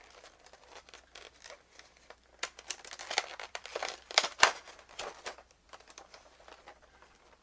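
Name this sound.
plastic packaging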